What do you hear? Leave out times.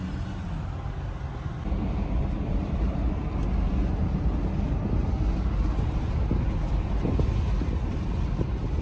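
Car driving at highway speed, heard from inside the cabin: a low engine hum that rises slightly as it speeds up.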